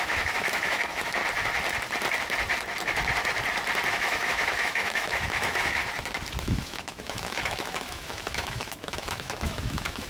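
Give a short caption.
Popcorn cooking in a foil popcorn pan over a wood campfire: a dense rain-like crackle of sizzling and popping kernels, with a hissing rattle inside the foil that comes and goes in three spells. The rattle is the sign that the popcorn is still cooking; it is left on the fire until the rattle dies away.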